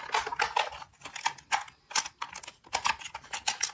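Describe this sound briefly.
Plastic toy ambulance being handled: quick clicking and rattling of its plastic parts as the rear doors are worked and a stretcher piece is taken out and put back. The clicks come in bursts with short pauses.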